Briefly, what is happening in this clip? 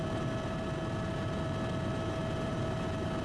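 Helicopter in flight: steady engine and rotor noise with a constant high whine over a low rumble.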